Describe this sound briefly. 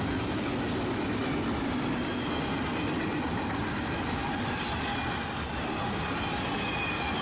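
Double-stack intermodal freight cars rolling past at speed: a steady rumble and clatter of steel wheels on rail, with thin wavering squeals from the wheels.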